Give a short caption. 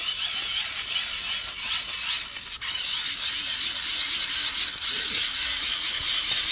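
Hand-cranked dynamo wind-up light being wound: a geared whirring whine whose pitch wavers with the cranking.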